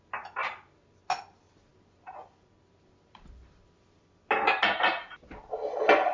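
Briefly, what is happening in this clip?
Ceramic coffee mugs clinking against each other and being set down on a hard countertop.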